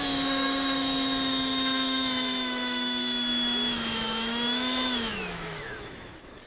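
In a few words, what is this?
electric motor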